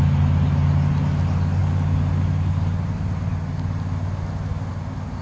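A low, steady motor hum that slowly fades.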